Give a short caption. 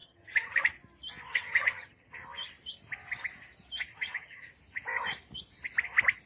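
Several caged quails calling over and over. Groups of short, sharp repeated notes follow one another with brief gaps, and the birds overlap.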